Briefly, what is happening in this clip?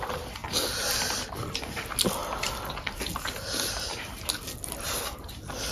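Close-miked eating by hand: fingers squishing and mixing rice and curry on a banana leaf.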